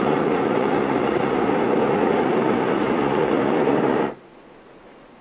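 Hot air balloon's propane burner firing in one long steady blast that cuts off suddenly about four seconds in.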